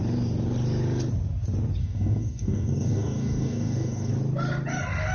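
A small engine runs steadily with a low, even hum. A rooster starts crowing about three-quarters of the way through.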